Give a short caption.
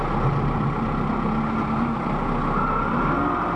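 Kubota M6060 tractor's diesel engine running steadily as the tractor drives along the road, its pitch shifting a little with the throttle.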